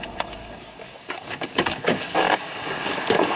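Clicks and knocks from inside a car as its door is opened and someone climbs out, with the loudest sharp clack a little over one and a half seconds in, then rustling.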